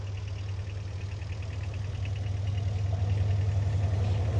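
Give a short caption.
Diesel locomotive engine running as it hauls an express train toward the crossing.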